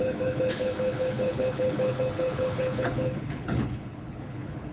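MTR M-Train electric multiple unit coming to a stand at the platform, with a low rumble throughout. About a second in, a loud hiss of released air starts and runs for about two seconds, ending in a click. Over the first three seconds a door warning beeps steadily, about three or four beeps a second.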